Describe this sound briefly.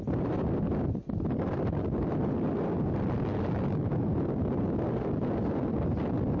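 Wind buffeting the camera microphone.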